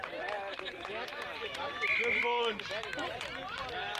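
Several voices of players and spectators calling out across a rugby pitch, with one loud, held shout about two seconds in.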